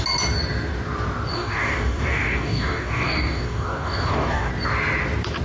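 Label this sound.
crow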